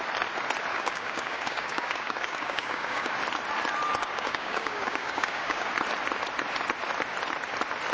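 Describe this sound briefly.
Audience applauding: a steady, dense mass of hand claps that keeps up without a break.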